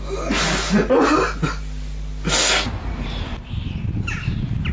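A man crying into a handkerchief: breathy sobbing and sniffling, then a short, sharp, loud blow of the nose into it a little before the three-second mark. After that comes a faint, even rumble of outdoor background noise.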